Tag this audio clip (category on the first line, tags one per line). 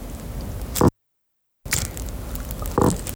Sound effects > Other
jello
slime
squelch
wet